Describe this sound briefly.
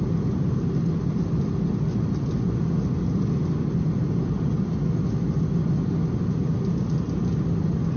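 Steady cabin noise inside an Airbus A330-300 in flight, heard from a window seat beside the wing and engine: a low, even rumble of the jet engines and airflow that holds steady without change.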